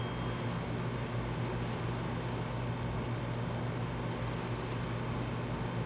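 Steady low machine hum with an even hiss over it, unchanging throughout.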